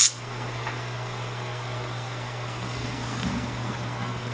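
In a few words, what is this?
puppy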